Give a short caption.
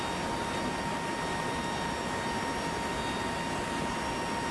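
Lockheed C-130 Hercules's four turboprop engines running steadily in flight, heard inside the cargo hold with the rear ramp open, a constant rush of engine noise and air.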